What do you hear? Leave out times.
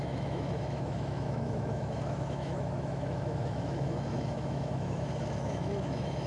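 Radio-controlled model truck or construction machine running with a steady diesel-like engine rumble: a constant low hum over a fast, even beat that does not change.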